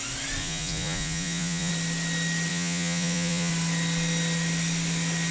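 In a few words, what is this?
CNC mill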